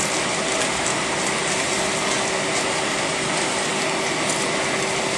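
Steady Airbus A320 cabin noise at a window seat: the hum and hiss of its IAE V2527-A5 engines and air conditioning, with a couple of steady tones underneath. A few light clicks and rattles, the loudest just after the start.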